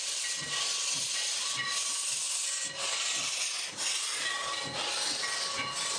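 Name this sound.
steam locomotive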